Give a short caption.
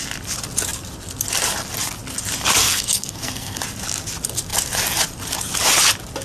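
Fabric strip rustling and crinkling as it is wound tightly round a plastic ring cut from a yogurt container lid.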